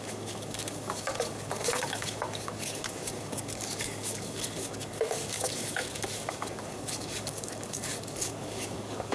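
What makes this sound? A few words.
ignition coil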